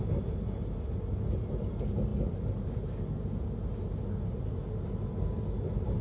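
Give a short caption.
Inside an Italo high-speed train rolling over the tracks, heard from the passenger cabin: a steady low rumble with occasional faint clicks of the wheels over rail joints and points.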